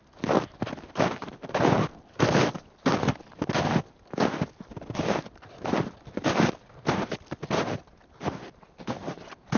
Sound effects > Human sounds and actions
footsteps snow 2
footsteps on snow recorded with zoom h6